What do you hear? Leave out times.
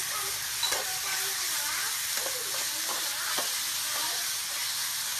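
Beef and garlic sizzling in a hot steel wok while a metal spatula stirs and scrapes them.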